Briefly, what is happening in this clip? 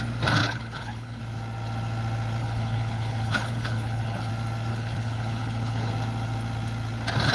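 Diesel engine of a compact crawler excavator running steadily with a low hum as the hydraulic arm works.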